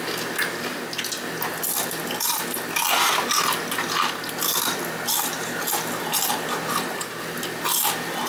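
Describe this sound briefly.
Close-up crunching and chewing of crispy breaded Popeyes fried chicken: irregular sharp crunches as the coating is bitten and chewed, with quieter chewing between them.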